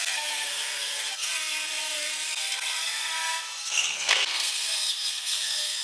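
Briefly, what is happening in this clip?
Corded angle grinder with a diamond blade grinding along the edge of a porcelain tile, cut dry: a steady high whine over a grinding hiss.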